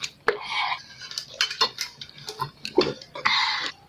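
A thin plastic water bottle being handled, with irregular sharp clicks and crackles as the plastic flexes and the cap is twisted, and a short burst of hiss near the end.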